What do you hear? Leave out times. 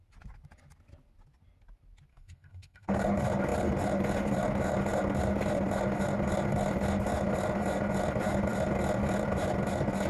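An electric power tool's motor running steadily in two long stretches.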